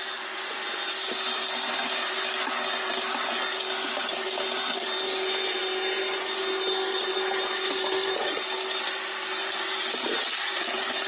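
Tineco S3 cordless wet/dry vacuum mop running steadily while mopping a tiled floor: a constant motor hum with suction hiss and a faint high whine.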